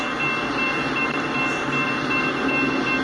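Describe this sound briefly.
Railroad grade-crossing warning bell ringing steadily with the gates down, over a continuous rumbling noise of rail vehicles and traffic.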